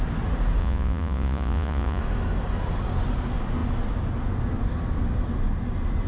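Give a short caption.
Steady low rumble of a vehicle driving through city traffic.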